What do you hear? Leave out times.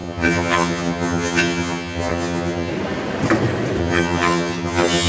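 Pneumatic nipple assembly machine running, with the quick clicking and clacking of its air cylinders and valves.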